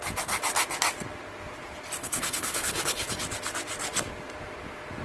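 Emery board nail file filing plastic acrylic nail tips to shape, with quick back-and-forth strokes, about six a second. The strokes come in two runs with a pause of about a second between them.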